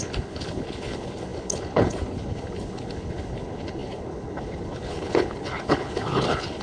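Puppies at play giving two sharp, short barks, one about one and a half seconds in and another a few seconds later, with a few softer sounds just after the second.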